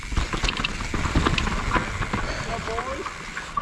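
Mountain bike (a 2019 YT Capra) riding down a rough dirt trail: tyre noise and the rattle and knocks of the bike over roots and rocks, with wind rushing on the helmet camera. The noise eases just before the end as the bike slows.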